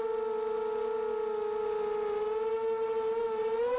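ZMR250 racing quadcopter's brushless motors and propellers whining steadily, heard close up from the onboard camera; the pitch rises a little near the end as the motors speed up.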